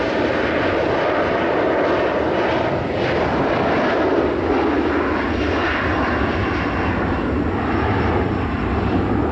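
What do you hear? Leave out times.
Boeing 737-500's twin CFM56-3 turbofans spooling up for takeoff.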